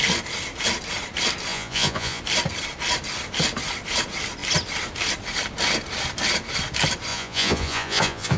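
Hand saw cutting through a birch log on a wooden sawhorse, in steady back-and-forth strokes about three a second. Two sharp knocks come near the end, and then the sawing stops.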